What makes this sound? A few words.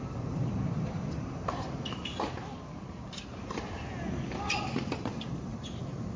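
tennis racket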